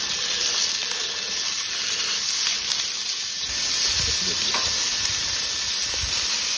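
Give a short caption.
Marinated chicken on skewers sizzling over a wood and charcoal fire.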